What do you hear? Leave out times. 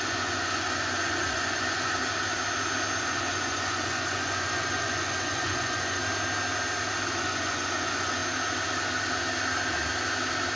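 Steady background hum and hiss, with a few faint constant tones and no change in level.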